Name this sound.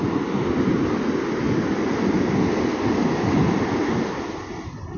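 ocean waves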